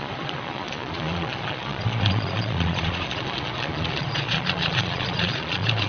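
Dried coriander seeds poured from a plastic bag into a ceramic bowl: a dense patter of small ticks as the seeds hit the bowl, starting about one and a half seconds in. A low hum runs underneath.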